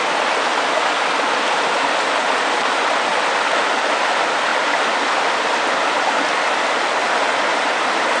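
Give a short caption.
Small rocky mountain trout stream flowing over stones: a steady rush of running water.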